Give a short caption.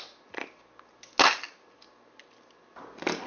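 Slime pressed into the small plastic fart pot of a Horrible Science Slippery Slime kit, squeezing out air in short squelchy fart noises.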